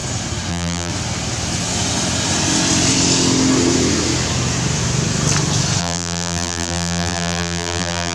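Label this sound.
traffic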